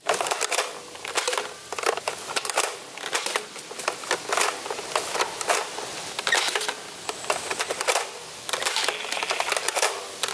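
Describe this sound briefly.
Nerf N-Strike Firefly blaster being worked by hand.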